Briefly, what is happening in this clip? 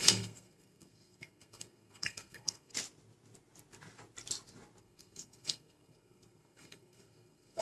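Water spinach being washed by hand in a basin of water.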